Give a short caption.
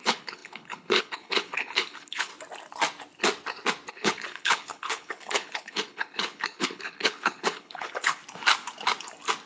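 Close-miked mouth sounds of a person chewing spicy beef small-intestine hot pot with rice: a steady run of quick wet clicks, smacks and crunches.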